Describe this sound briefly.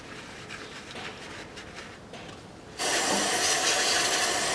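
Aerosol can of carburetor cleaner spraying through its straw.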